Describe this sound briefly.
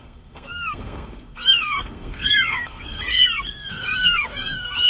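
Young kittens crying for their mother: a run of high, thin mews, each falling in pitch, at times several overlapping.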